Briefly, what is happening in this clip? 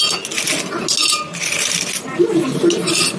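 Slate pencil sticks dropped by hand into a steel pot, clinking and clattering against the metal in an irregular run of sharp clicks.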